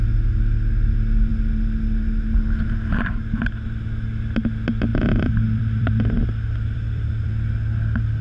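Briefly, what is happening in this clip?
Cabin noise of a Saab 2000 climbing out after take-off, heard at the window beside the wing.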